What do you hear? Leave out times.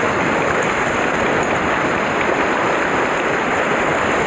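Sea surf washing against a rocky shore: a steady rushing wash, with wind on the microphone.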